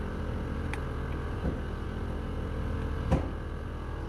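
Steady low background hum with a few light clicks and knocks as a spark plug, held in a length of rubber hose, is worked into its well in the cylinder head cover. The loudest knock comes a little over three seconds in.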